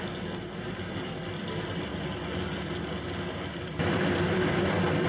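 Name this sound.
frying oil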